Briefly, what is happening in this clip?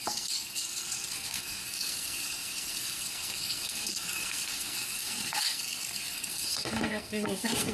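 Live crabs being handled in a pot with a little water.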